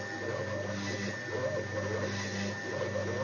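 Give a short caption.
Sphinx CNC router carving MDF: the spindle holds a steady high whine while the stepper motors whine in rising and falling pitches as the axes change speed, over a low hum that cuts in and out.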